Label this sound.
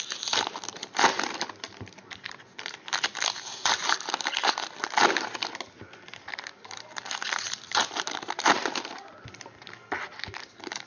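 foil wrapper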